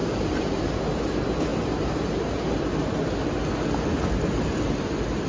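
Small HDPE double-wall corrugated pipe extrusion line running, a steady, even machine noise from its corrugator and motors.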